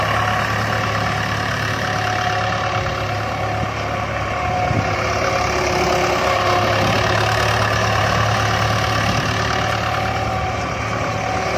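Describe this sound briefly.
Mahindra 575 DI tractor's four-cylinder diesel engine running steadily as the tractor drives over pearl millet heads spread out for threshing.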